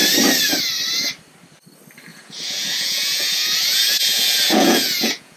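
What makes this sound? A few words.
drill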